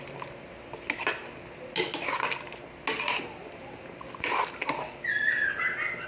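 Metal ladle stirring a simmering stew in an aluminium pot, knocking and scraping against the pot several times with sharp clinks. A brief wavering squeak follows about five seconds in.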